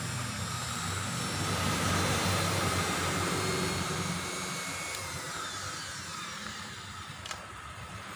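Steady drone of an engine running, fading somewhat past the middle and growing louder again near the end.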